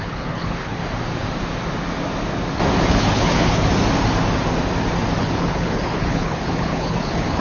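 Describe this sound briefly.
Diesel-engined demolition machinery running with a steady low hum.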